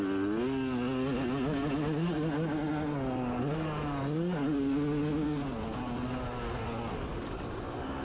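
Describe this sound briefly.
Motocross bike's engine heard from on board while riding a lap, its pitch climbing and dropping back again and again as the throttle is opened and closed between rises and corners of the dirt track.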